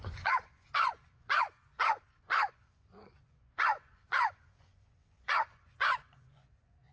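Papillon barking: nine short, high-pitched barks in three runs of five, two and two, each bark dropping in pitch. Demand barking for its tennis ball to be thrown.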